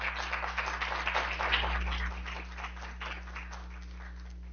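Audience applauding, dying away about three seconds in, with a steady low electrical hum underneath.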